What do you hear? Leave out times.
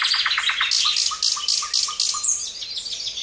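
Several songbirds singing at once in a wild area, their songs overlapping: fast rattling trills, chirps and short whistled notes.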